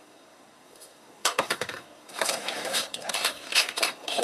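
Metal teaspoon clicking and scraping against a plastic mixing bowl while salt is stirred into finely grated carrot. A quick, uneven run of clicks starts about one and a half seconds in.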